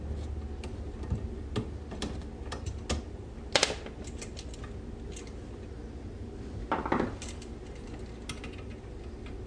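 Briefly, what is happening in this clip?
Irregular small metallic clicks and clinks, with a few louder knocks scattered through, as an electrical outlet and its wires are handled and worked loose from a wall box.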